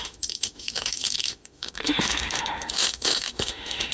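Foil wrapper of a Pokémon card booster pack being torn and crinkled by hand: a run of sharp crackles and tearing.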